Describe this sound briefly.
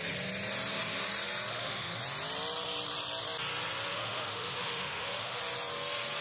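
Engines of several demolition derby cars revving and running at once on a dirt arena, their pitches rising and falling over one another.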